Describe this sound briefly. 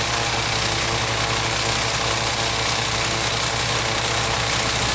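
John Deere 1032 snowblower, repowered with a 16 hp PowerMax engine, running steadily under load while it throws wet, slushy snow from its chute, with a steady rush of snow over the engine note. It grows gradually louder as it comes closer.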